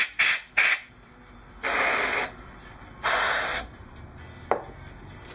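Short blasts of air hissing: four quick puffs, then two longer blasts, as when blowing resin dust out of a freshly drilled hole. A single sharp knock follows near the end.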